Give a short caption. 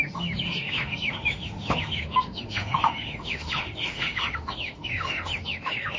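A flock of chickens clucking and chirping together at feeding time, a steady busy chatter of short high calls.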